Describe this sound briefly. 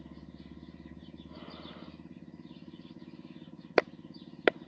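Hands unwrapping and opening a cardboard cigarette pack: the wrapper and pack rustle and crinkle, with a few sharp clicks.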